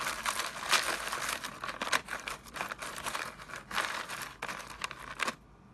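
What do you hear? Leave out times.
Bicycle chain being swished and rubbed by hand in a shallow tray of cleaning liquid: rapid clinking of the metal links mixed with sloshing liquid.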